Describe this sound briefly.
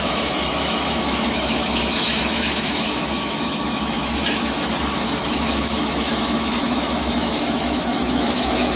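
Small electric feed pellet mill running under load, its motor and die making a steady machine drone while pellets are pressed out.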